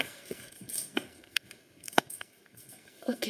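Window-blind slats clicking and clattering a few times, in separate sharp taps, as they are pushed aside by hand.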